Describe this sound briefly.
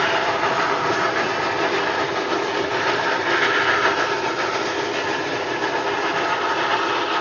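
Narrow-gauge forest railway train running.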